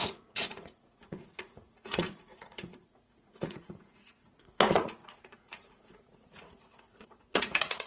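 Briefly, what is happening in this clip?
A stubby screwdriver backing out the screws that hold the fan brackets inside a Synology DS920+ NAS: bursts of rapid clicking, with scattered sharper metal clicks and knocks as the brackets and chassis are handled.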